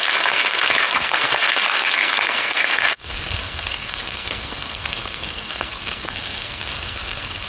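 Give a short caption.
Hot oil frying in a wok over an open flame: a dense, steady sizzle full of crackles and pops.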